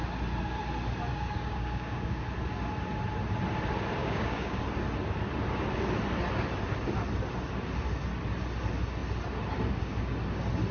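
JR West 207 series electric commuter train running, heard from inside the passenger car as a steady rumble and hiss of wheels on track. A thin whine rises slightly in pitch and fades out about four seconds in.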